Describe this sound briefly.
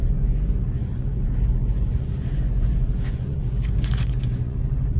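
Semi truck's diesel engine idling, a steady low rumble with a slow pulse, heard inside the sleeper cab.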